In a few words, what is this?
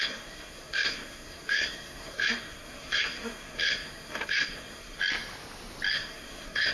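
animal call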